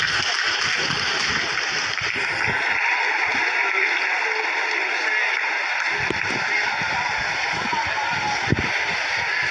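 Steady crowd noise of a large seated audience: a dense, even wash of sound with voices in it, running on after the speech has ended.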